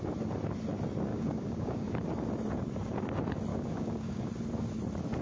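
A boat's engine running steadily, with wind buffeting the microphone.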